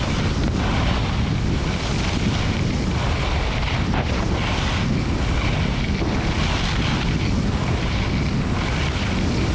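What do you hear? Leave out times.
Wind buffeting the microphone of a camera carried by a downhill skier, a steady low rumble.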